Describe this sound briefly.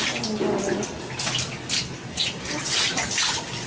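Water from a garden hose pouring into a plastic bucket, with repeated splashing as a small monkey thrashes in the water and climbs out.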